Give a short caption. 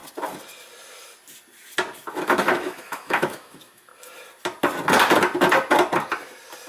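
Steel pliers gripping and bending the ragged edge of a faucet hole in a stainless steel sink deck.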